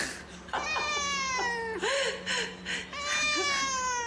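Domestic tabby cat meowing: two long, drawn-out meows that slide down in pitch, with short meows between them.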